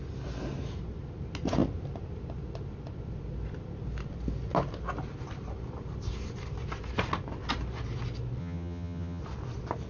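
Glossy magazine pages being handled and turned: scattered soft paper rustles and taps, with one sharp tap about four and a half seconds in, over a faint steady room hum.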